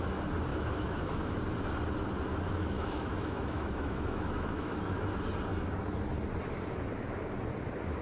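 Steady running noise of an MTR Island Line M-train heard from inside the car: a continuous low rumble of wheels on rail at speed, with a few brief, faint high squeaks.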